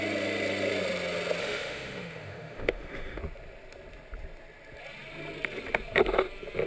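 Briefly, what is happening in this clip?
Underwater camera noise of a spearfisher swimming and rising to the surface: water rushing and knocks.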